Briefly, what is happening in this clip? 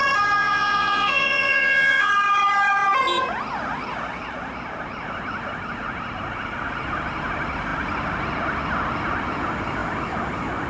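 Siren of a Mercedes-Benz Sprinter ambulance on an emergency run, alternating between two pitches and growing louder as it approaches.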